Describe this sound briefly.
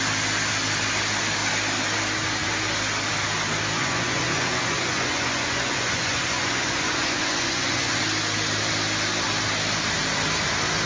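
Leisuwash 360 touchless car wash spraying a car with high-pressure water: a steady hiss of spray over the hum of the pump motor.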